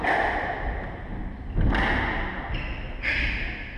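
Squash ball cracking off racquets and the court walls during a rally: three sharp hits about a second and a half apart, each ringing on in the echoing court.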